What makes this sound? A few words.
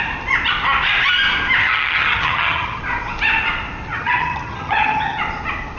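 coyote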